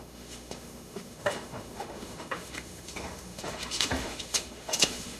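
Hands working at a car door, making a string of light, irregular clicks and taps that get sharper near the end.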